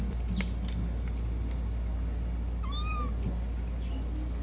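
A domestic cat meowing twice, two short high meows that rise and fall, about two seconds apart, the second near the end, over a steady low hum.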